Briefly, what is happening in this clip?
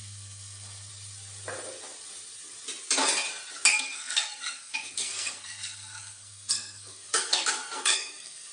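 Metal ladle scraping and clinking against the inside of a pressure cooker while stirring chopped onions frying in oil.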